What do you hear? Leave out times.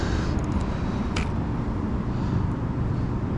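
Wind on the microphone, a steady low rumble.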